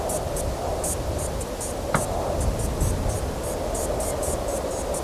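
Insects chirping in short, high-pitched pulses, several a second, over a steady low rumble of outdoor ambience, with a single faint click about one and a half seconds in.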